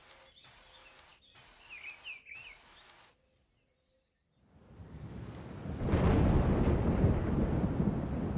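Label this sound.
thunderstorm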